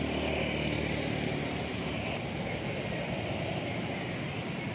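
An engine running with a steady hum that fades out about two seconds in, leaving a hiss of outdoor noise.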